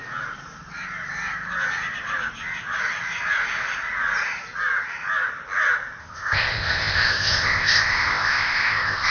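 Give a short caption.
A flock of crows cawing in alarm over a fallen, injured crow.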